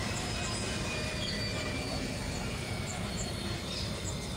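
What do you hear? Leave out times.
Helicopter turbine whining on the ground over a low rumble, several high tones sliding slowly down in pitch and fading as the engine spools down.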